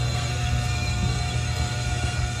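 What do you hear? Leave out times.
Steady low electrical hum with a few faint constant higher tones over it, unchanging throughout.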